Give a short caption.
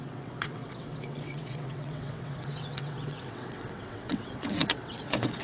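A bunch of car keys jangling, with the clicks and knocks of handling them and getting into a car.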